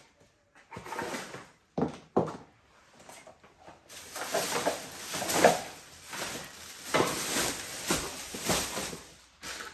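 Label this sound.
plastic bag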